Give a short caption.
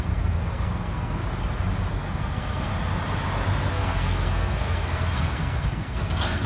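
Trucks and cars running across a railway level crossing: a steady low engine and road rumble.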